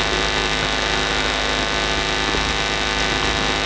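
Steady electrical mains hum with a stack of even, unchanging overtones, continuous throughout, with no other sound standing out.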